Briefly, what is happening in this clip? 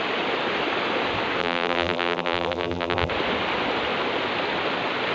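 Shallow river running over stones and gravel: a steady rush of flowing water.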